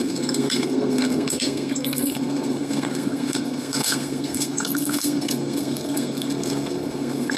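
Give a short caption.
Steel drawbar pieces and loose bolts and washers clinking as they are handled and fitted together: a handful of short sharp metallic clinks spread through.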